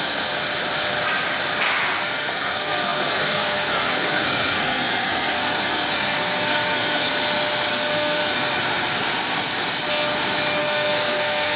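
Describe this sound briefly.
Woodmaster CNC router spindles running and routing slots into a wooden door panel: a steady whine over dense cutting noise that goes on without a break.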